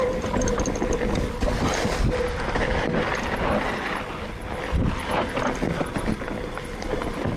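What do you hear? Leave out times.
Mountain bike rolling over a dirt forest trail: tyre and wind noise on the bike-mounted camera, with frequent knocks and rattles as the bike goes over bumps.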